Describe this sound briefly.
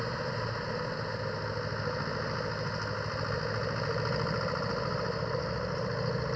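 Engine of a Bombardier J5 tracked snow vehicle running steadily while it is driven.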